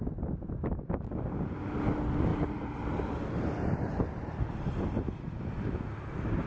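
Wind buffeting the microphone over road traffic: cars and motorcycles driving past, with a brief steady engine hum in the first half.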